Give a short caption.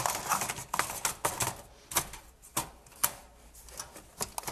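Irregular clicks, knocks and rattles as a pleated air filter is handled into a wall return-air vent and the louvered grille cover is pushed shut.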